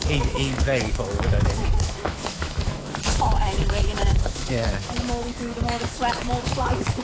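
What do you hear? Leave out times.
Horses walking on a hard, dry woodland dirt track, hooves clopping.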